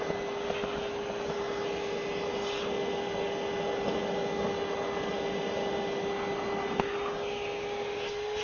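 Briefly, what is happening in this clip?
Ryobi PCL733 18V cordless 1-gallon wet/dry vacuum running steadily, sucking sawdust and wood chips off a carpeted car floor mat through a small nozzle: an even motor whine over rushing air, with a few brief clicks.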